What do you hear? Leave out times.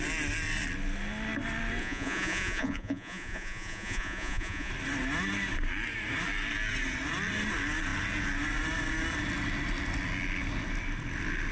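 KTM SX 150 two-stroke motocross bike engine racing, revving up and dropping off again and again as it is ridden hard, over a constant rush of noise.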